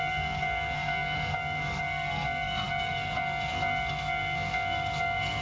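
Japanese level-crossing warning bell ringing with its steady repeating "kan-kan" clang, about two and a half strokes a second.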